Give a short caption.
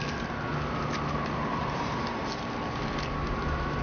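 Steady mechanical hum and rumble, like an engine or machine running nearby, with a constant high whine and a fainter whine that drifts slowly down and back up. A few light taps and crinkles sound over it.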